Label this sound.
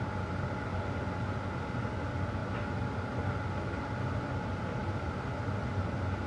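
tumble dryer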